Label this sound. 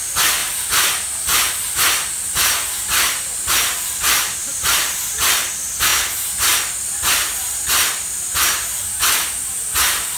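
steam locomotive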